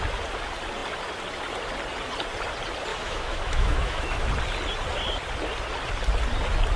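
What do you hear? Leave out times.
River water lapping and rippling in a steady wash.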